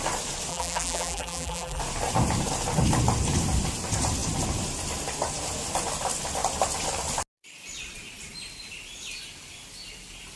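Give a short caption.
Heavy monsoon rain pouring in a steady hiss.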